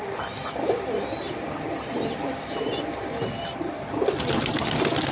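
A cage of Giribaz pigeons cooing softly, with a few faint chirps. A burst of wing flapping starts about four seconds in.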